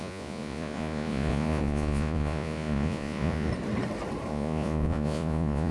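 Cabin noise of a Nissan Pathfinder driving on a dirt road: a steady low rumble of tyres and engine.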